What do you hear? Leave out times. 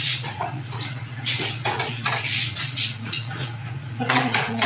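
Food containers being taken out of an open refrigerator.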